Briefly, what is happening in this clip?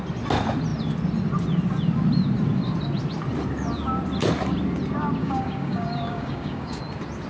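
Long-handled digging tool chopping into hard soil.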